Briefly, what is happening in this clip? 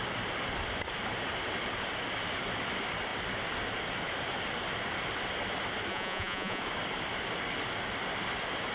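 Whitewater rapid rushing steadily close by, a constant loud wash of water.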